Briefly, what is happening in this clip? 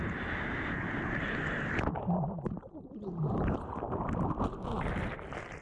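Wind buffeting the microphone over breaking surf.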